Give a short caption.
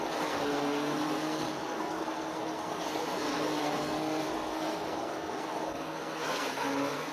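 Forage chopper (chaff cutter) running and shredding fresh green grass stalks: a steady machine hum over the rushing noise of cutting. The hum dips in pitch and recovers several times as bundles of stalks are fed in and load the machine.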